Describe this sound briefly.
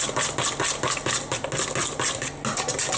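A fork beating beer batter in a mixing bowl: rapid, even strokes of the fork clicking and scraping against the bowl as air is whipped into the wet batter.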